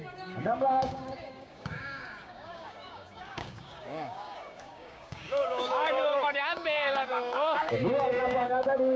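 A few sharp smacks of a volleyball being hit during a rally, then from about five seconds in loud shouting voices over the play.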